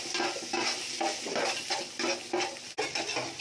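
Chopped onion, ginger and garlic sizzling in hot oil in a metal pot while a metal spatula stirs and scrapes the pan, about three strokes a second with a brief ring from the pot. The stirring stops about two and a half seconds in, leaving the frying hiss.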